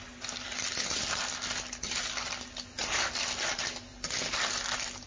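A metal spoon stirring snails in their shells in a frying pan: the shells clatter against each other and the spoon scrapes the pan, in strokes about a second apart.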